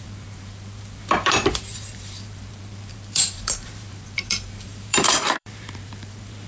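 Metal hand tools clinking and clattering on a jeweller's bench. About three and a half seconds in come two sharp snips close together as hand shears cut thin gold wire, and there is another clatter of tools near the end.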